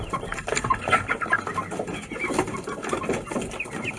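Young chickens scrambling out through a small wooden coop hatch: a busy patter of claws scratching and wings brushing on wood, with many short high chirps. The hatch clatters open right at the start.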